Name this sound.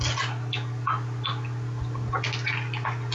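chewing gum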